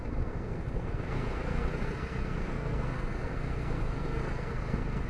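Bajaj Dominar 400's single-cylinder engine running steadily while riding at road speed, over a loud rush of wind and road noise.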